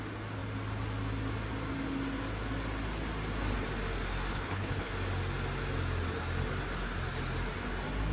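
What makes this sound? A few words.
traffic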